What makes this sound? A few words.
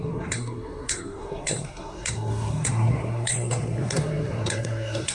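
tapping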